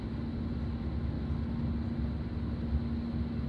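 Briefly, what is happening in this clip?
Steady road and engine noise heard inside a moving car's cabin: an even low rumble with a faint steady hum.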